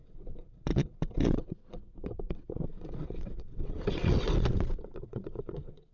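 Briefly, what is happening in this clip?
Underwater handling noise picked up through a waterproof camera housing.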